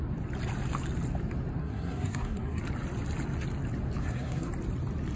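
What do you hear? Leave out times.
Steady low wind rumble buffeting the phone's microphone over open water, with a few faint clicks.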